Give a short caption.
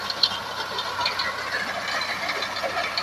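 Al-Ghazi tractor's diesel engine running steadily under load as it pulls a reaper cutting standing wheat.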